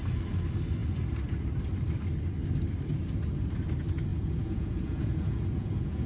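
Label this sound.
airliner cabin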